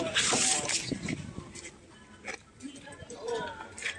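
Cardboard sleeve of a vinyl LP being handled and turned over, with brief rustles and knocks mostly in the first second. Faint voices of other people sound in the background.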